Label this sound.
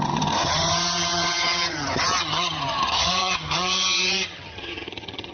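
RC car engine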